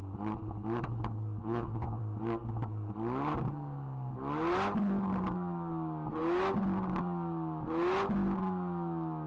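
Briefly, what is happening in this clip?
Ford Mustang EcoBoost's 2.3-litre turbocharged four-cylinder, through a Magnaflow axle-back exhaust, revved repeatedly while stationary: a rapid series of short throttle blips and a few longer revs, each falling back toward idle.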